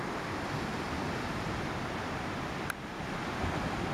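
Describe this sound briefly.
Ocean surf breaking steadily on a beach.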